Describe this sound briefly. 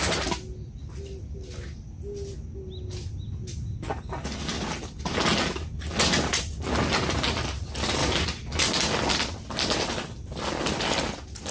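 Spiked hole-making roller rolled back and forth over soil-filled seedling trays, pressing planting holes.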